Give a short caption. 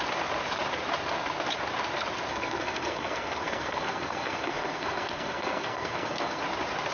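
Scattered small clicks and knocks of cooked snail shells being handled in a clay bowl, over a steady background hiss.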